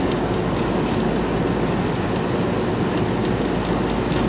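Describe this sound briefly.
Steady road and engine noise inside a van's cabin as it drives at speed along a highway, running evenly with a faint hum throughout.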